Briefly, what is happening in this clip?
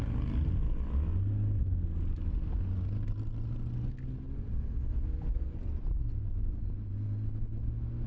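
Nissan Skyline R33 GTS-T's turbocharged RB25DET straight-six, heard from inside the cabin, accelerating and changing gear: the engine pitch climbs and drops back at each shift, over and over.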